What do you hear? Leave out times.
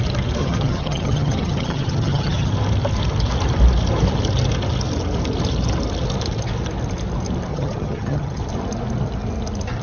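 Diesel fuel being poured into the fuel tank of an HCALORY diesel air heater, a steady trickling pour over a low hum.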